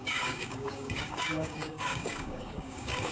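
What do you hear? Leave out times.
Close-miked mouth sounds of eating rice and curry by hand: wet chewing and lip-smacking with irregular short smacks and sucks as fingers are licked.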